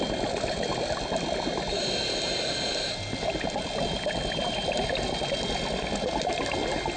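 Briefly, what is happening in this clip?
Scuba breathing through a regulator, heard underwater from inside a camera housing.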